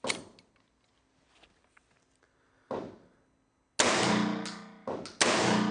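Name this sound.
shotgun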